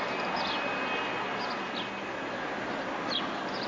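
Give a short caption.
Outdoor street ambience: a steady hiss of background city noise.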